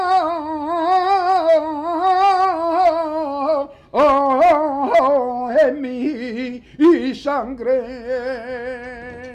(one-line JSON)
{"title": "Henson Park Hotel", "date": "2010-09-21 18:58:00", "description": "A capella Flamenco", "latitude": "-33.91", "longitude": "151.16", "altitude": "20", "timezone": "Australia/Sydney"}